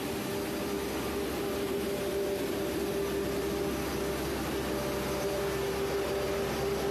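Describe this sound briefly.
Compact street-sweeper vehicle running with a steady whine, growing gradually louder as it approaches and passes directly below.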